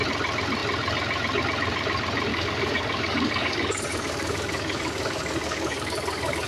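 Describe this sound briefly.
Diesel farm tractor's engine running steadily while driving, with an even, fast mechanical clatter.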